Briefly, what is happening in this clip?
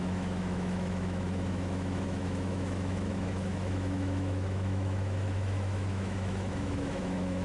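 Dodge Neon race car's four-cylinder engine running under load, heard from inside the cabin, its note dropping and rising a few times as the car slows and speeds up. There is a steady hiss of rain and tyre spray underneath.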